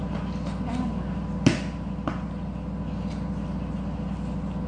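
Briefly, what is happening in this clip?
Plastic ice cube tray being knocked and twisted to free ice cubes.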